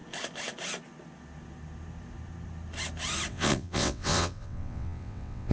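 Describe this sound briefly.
Cordless drill driving screws into a wooden box frame in short trigger bursts.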